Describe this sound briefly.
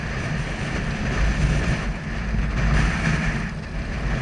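Motorcycle engine running as the bike rides a rough dirt track, mixed with heavy wind rumble on the microphone; the level swells and eases with the riding.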